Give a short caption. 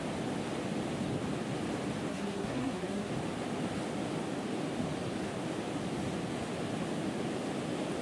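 Steady rush of the River Yeo in flood, churning and foaming over and below Limington Weir after heavy rain.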